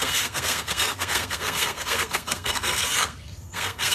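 Rough, rapid rasping on wood, breaking off about three seconds in and starting again half a second later.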